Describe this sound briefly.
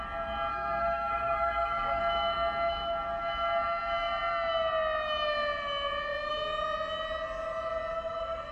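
Emergency vehicle siren wailing.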